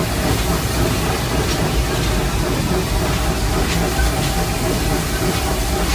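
Vulcan Iron Works steam locomotive running slowly along the track, heard from the cab: a steady rumble and hiss of steam, with occasional light clicks.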